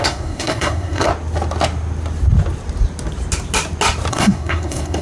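Hard plastic parts of a toy doll high chair clicking and knocking as the seat's pegs are pushed into the holes and slots of the legs. The clicks are irregular, with a dull bump about halfway and quicker clicks near the end.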